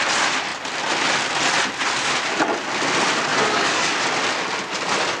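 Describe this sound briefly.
Wrapping paper being ripped and crumpled off a large present: continuous uneven rustling and tearing.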